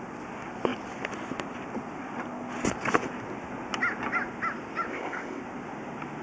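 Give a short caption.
Sewer inspection camera equipment being handled: scattered clicks and knocks over a steady hiss.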